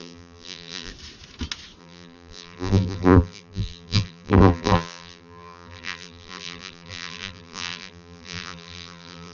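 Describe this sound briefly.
Handling of fabric and pattern paper on a cutting table, with soft rustling, broken by sharp knocks of heavy round pattern weights being set down on the table.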